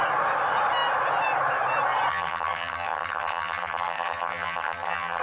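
A large mixed flock of swans and geese in flight, calling all at once in a dense, unbroken chorus of honking.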